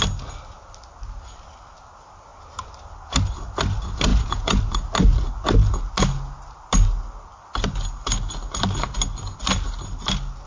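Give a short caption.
Side twigs being trimmed and snapped off a thin branch with a small hand blade.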